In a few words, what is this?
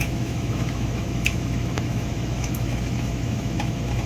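room hum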